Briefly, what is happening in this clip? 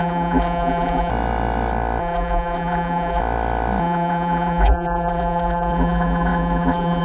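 Homemade pick-and-place machine running a placement job: a steady mechanical drone with short pitched whines from its motors, starting and stopping as the head moves. There are three sharp clicks and one brief hiss along the way.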